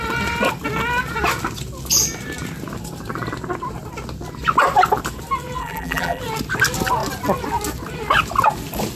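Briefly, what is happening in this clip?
Chickens clucking while they peck at a rice and poultry-feed mash, with sharp taps of beaks on the ground.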